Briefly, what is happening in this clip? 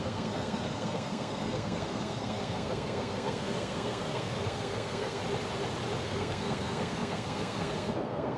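Trailed orchard air-blast sprayer with a 75 cm fan running: a loud, steady rushing hiss of fan air and spray mist over a low mechanical hum.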